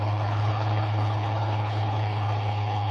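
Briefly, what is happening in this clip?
Noise-rock band's amplified guitars and bass holding one loud, unbroken drone: a deep low note with several steady higher tones over it, and no drums.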